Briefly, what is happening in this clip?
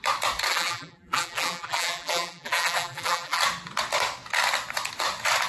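Qiyi clock puzzle being worked in the hands.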